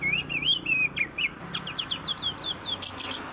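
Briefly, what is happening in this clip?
Oriental magpie-robin (kacer) singing without let-up: a rapid, varied run of chirps, trills and gliding whistles with only short pauses.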